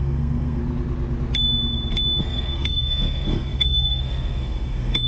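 A bicycle bell rung five times, starting about one and a half seconds in, each ding ringing on at one high pitch. A low car engine hum runs underneath during the first couple of seconds.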